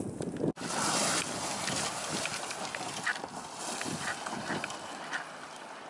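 Shingle pebbles crunching and clicking underfoot, irregular steps on a pebble beach.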